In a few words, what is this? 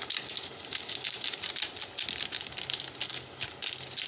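boiling water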